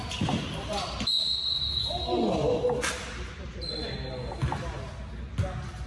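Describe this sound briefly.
A basketball bouncing on a hardwood gym floor as it is dribbled during play, with players' voices, all echoing in a large gym.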